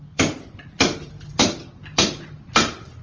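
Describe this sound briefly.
An Estwing Sportsman camp axe, its head sunk in a stick of kindling, brought down with the wood onto a wooden chopping block again and again, driving the split.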